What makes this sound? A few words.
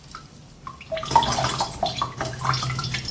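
dripping liquid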